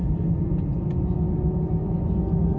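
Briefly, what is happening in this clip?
Airbus A319's CFM56 jet engines heard inside the cabin.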